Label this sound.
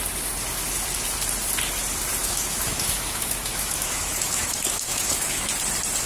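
rain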